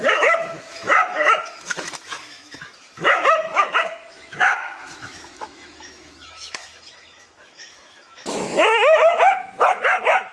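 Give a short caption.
Dog barking at a monitor lizard in three bursts of quick, sharp barks, the last burst the longest.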